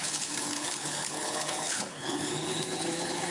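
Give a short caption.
Electric centrifugal juicer running while celery is pushed down its feed tube with the plunger, its motor whine sagging and rising as the celery loads the spinning cutter.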